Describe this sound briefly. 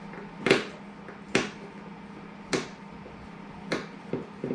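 Irregular clicks and knocks of a hard plastic device enclosure being handled and turned over on a wooden bench while a small screwdriver works on it, with a few short scrapes, over a steady low hum.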